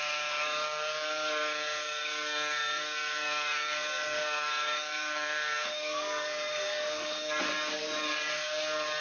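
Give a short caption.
Handheld immersion (stick) blender running steadily in cold-process soap batter, a constant motor whine.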